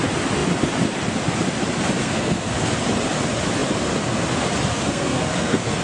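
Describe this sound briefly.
Muddy floodwater of a swollen river rushing and churning past in fast, surging waves: a dense, steady rushing noise.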